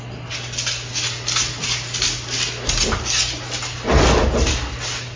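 Heavy wooden mantel beam being pushed onto its wall mounts: soft rustling and scraping, a small knock about three seconds in, then a dull wooden knock and scrape about four seconds in.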